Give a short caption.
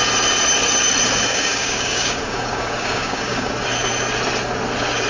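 Bandsaw running and cutting through plywood: a steady motor hum under the hiss of the blade in the wood.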